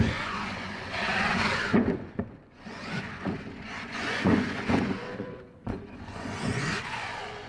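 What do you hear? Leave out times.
Radio-controlled monster truck driven over a dirt course in repeated short bursts of throttle.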